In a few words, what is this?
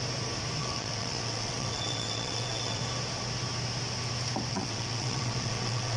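machine hum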